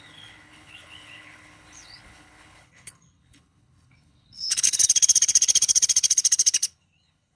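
Woodpecker giving a loud, fast, high-pitched rattling trill of about ten notes a second that lasts about two seconds and stops abruptly. Faint chirps of other birds come before it.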